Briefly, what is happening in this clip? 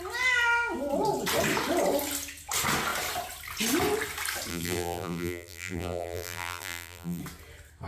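Water splashing and sloshing in a bathtub as a Sphynx cat is bathed.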